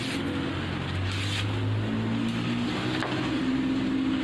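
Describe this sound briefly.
A steady low mechanical drone runs throughout, the loudest sound.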